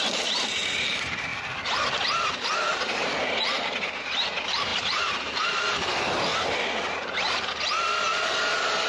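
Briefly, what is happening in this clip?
A brushless-converted Traxxas Rustler 4x4 RC truck driven hard on asphalt. High-pitched squealing and whine rise and fall in pitch with the throttle as the motor and tyres spin up and slide.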